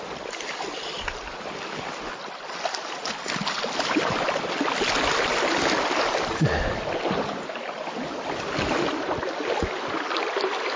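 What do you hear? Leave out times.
A small river running over shallow rocks.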